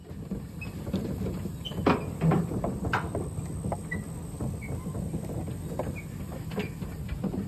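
Low, steady vehicle rumble with scattered knocks and rattles.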